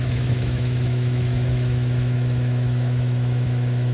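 Boat's outboard motor running steadily at cruising speed, a loud constant hum with no change in pitch.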